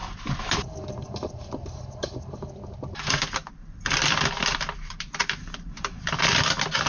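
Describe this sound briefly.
Kitchen clatter of a spoon against a pan and bowl: bursts of rapid clicking and scraping with short pauses in between.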